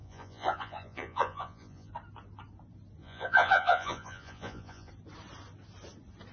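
A woman giggling in short, choppy, cackling bursts, loudest about three seconds in, when she laughs behind her hand.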